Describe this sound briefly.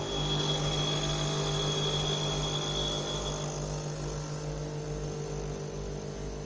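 Ferratti Ferro FCM 3605 espresso machine's vibratory Ulka pump pulling a shot.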